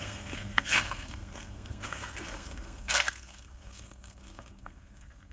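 Dry leaves, grass and twigs crunching and crackling underfoot in irregular steps. The sharpest crunches come about half a second in and about two and a half seconds in, then die down.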